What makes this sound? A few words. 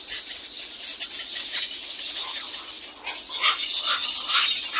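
birds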